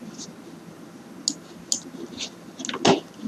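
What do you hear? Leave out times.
Computer mouse buttons clicking, a Corsair Harpoon RGB gaming mouse, as settings are clicked and a slider is dragged. The clicks are faint and mostly come in quick press-and-release pairs.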